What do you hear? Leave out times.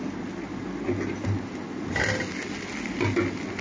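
Garlic, dried chilli and boiled soya chunks frying in oil in a metal kadai with a steady hiss, while a steel spatula scrapes and clinks against the pan in several short strokes.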